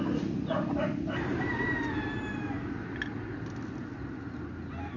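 A rooster crowing once, a long call that falls slightly in pitch, over a steady low rumble.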